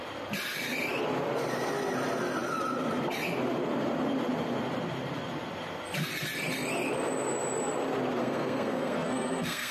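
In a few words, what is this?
lathe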